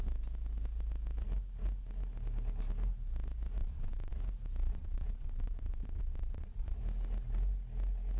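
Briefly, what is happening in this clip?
Cab noise of a 2005 Fiat Ducato turbo-diesel camper on the move.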